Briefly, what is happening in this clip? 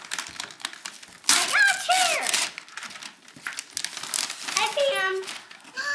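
Wrapping paper tearing and crinkling as a gift box is unwrapped by hand.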